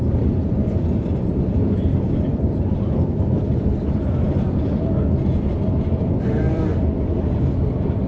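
Carriage of the Schynige Platte rack railway running and rattling, a steady rumble heard from on board. About six and a half seconds in, a brief wavering higher-pitched sound rises over it.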